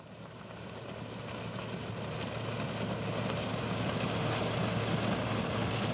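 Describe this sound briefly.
Claas Tucano 440 combine harvester running in maize with a steady engine hum.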